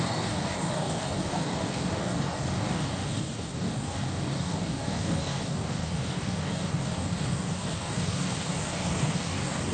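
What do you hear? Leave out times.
Military helicopter's rotor and turbine engines running loudly and steadily as it moves slowly across the airfield.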